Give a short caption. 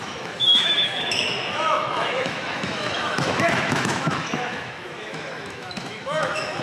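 Futsal ball being kicked and bouncing on a hardwood gym floor, the hits echoing in the hall, with sneakers squeaking and indistinct shouts from players and spectators.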